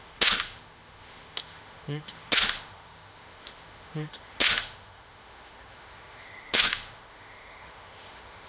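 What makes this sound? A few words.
airsoft pistol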